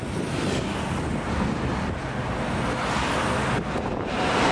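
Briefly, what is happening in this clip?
Tram running along its rails, a steady low rumble of wheels and running gear with wind noise on the microphone.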